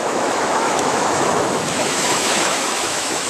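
Small waves washing up onto a sandy beach: a steady rush of surf that swells about two-thirds of the way through.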